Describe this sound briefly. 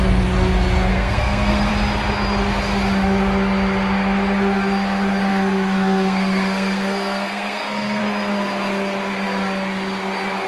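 Corded electric random-orbit sander running against carved wood.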